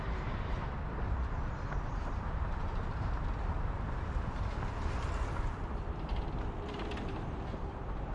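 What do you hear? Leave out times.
Steady road-traffic noise with a heavy low rumble, picked up on a head-mounted action camera during a run.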